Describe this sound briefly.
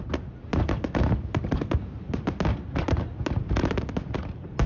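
Aerial fireworks display.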